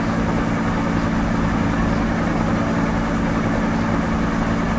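A steady low hum with an even hiss over it, unchanging and without any separate events: background noise of the recording room.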